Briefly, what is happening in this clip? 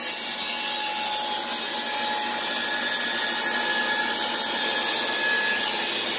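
Wood-Mizer LT15 portable band sawmill running and sawing timber: a steady hiss from the electric motor and band blade.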